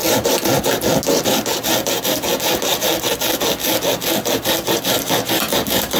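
Small knife sawing back and forth through a crisp wafer candy cone with a marshmallow top, a faint, even run of scraping strokes.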